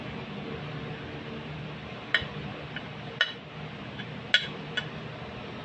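A metal spatula clinks and scrapes against a stainless steel pan while fried rice is scooped out and served onto a plate. There are about six sharp clinks, starting about two seconds in, over a low steady hum.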